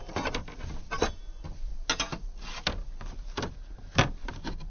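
Irregular scrapes and knocks of a fibre cement roof slate being slid up under the slates above it and rubbing against the neighbouring slates.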